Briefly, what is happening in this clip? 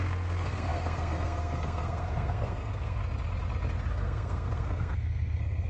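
JCB 3DX backhoe loader's diesel engine running steadily as the machine works soil, a continuous low hum.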